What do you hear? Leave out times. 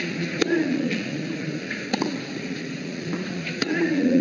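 A tennis rally on clay.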